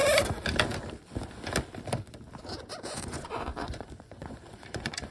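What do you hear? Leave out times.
Sewing machine stitching through thick vinyl and lining, running in bursts and stopping between them.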